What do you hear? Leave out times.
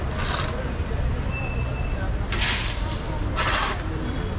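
Busy street ambience.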